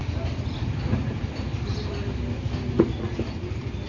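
A steady low rumble, with faint voices, and a single sharp click about three seconds in.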